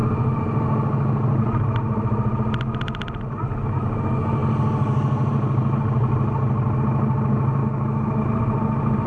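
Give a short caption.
Motorcycle engine running steadily at riding speed.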